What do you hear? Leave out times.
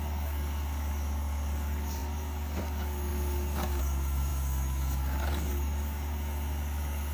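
Doosan DX55 mini excavator's Yanmar 4TNV four-cylinder diesel engine running steadily while it digs, its hydraulic tone stepping up and down as the boom and bucket move. Occasional knocks as the bucket works the soil.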